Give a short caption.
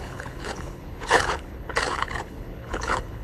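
Putty knife scraping in short strokes across the white coating on a fiberglass channel cover.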